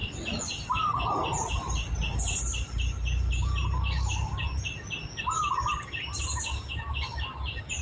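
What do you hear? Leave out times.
Birds chirping: repeated short calls at a higher and a lower pitch, over a continuous fast, even trill.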